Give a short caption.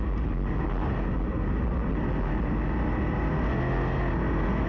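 USAC sprint car's V8 heard onboard at racing speed.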